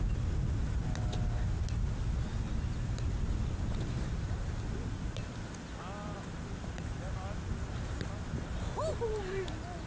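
Sharp strikes of a roundnet (Spikeball) ball during a rally, the small ball slapped by hands and bouncing off the net, about six separate hits with the loudest about five and a half seconds in. A steady low rumble of wind on the microphone runs underneath.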